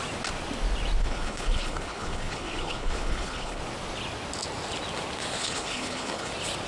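A few faint, sharp clicks and light rustling from a webbing tree strap and its buckle being worked around a tree trunk, over a quiet forest background.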